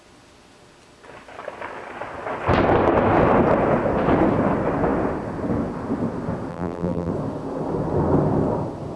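A peal of thunder: a rumble builds about a second in, turns into a sudden loud clap near three seconds, and rolls on for several seconds before fading near the end.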